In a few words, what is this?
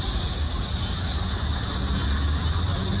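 vehicle engine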